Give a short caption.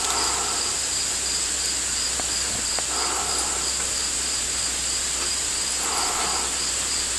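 Insect chorus.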